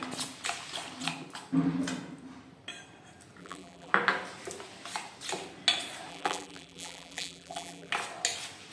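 Steel spoon stirring a thick semolina-and-yogurt batter in a stainless steel bowl, clinking and scraping against the bowl's sides in irregular sharp clicks, several a second.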